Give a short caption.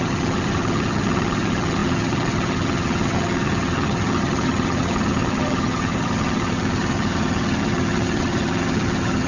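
Belt-driven cast-iron meat mincer running steadily under its drive motor, a constant mechanical hum with the belt and pulley turning as meat is ground.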